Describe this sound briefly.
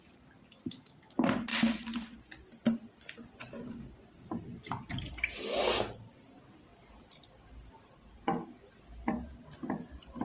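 Wooden spoon stirring liquid in a glass bowl.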